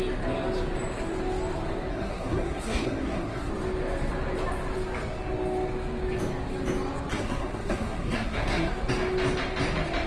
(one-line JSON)
{"title": "ESLITE SPECTRUM SONGYAN STORE - soundwalk", "date": "2013-09-10 14:26:00", "description": "ESLITE SPECTRUM SONGYAN STORE, Sony PCM D50 + Soundman OKM II", "latitude": "25.04", "longitude": "121.56", "altitude": "9", "timezone": "Asia/Taipei"}